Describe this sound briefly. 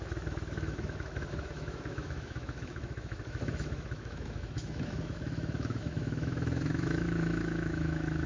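Motorcycle engine running while riding, heard from the rider's seat over a steady rush of noise.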